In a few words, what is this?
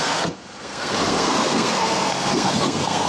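police siren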